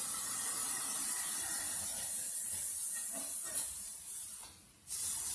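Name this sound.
hiss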